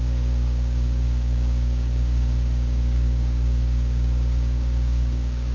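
Steady low electrical hum with a faint even hiss, unchanging throughout; the swab's wiping on the board is not heard.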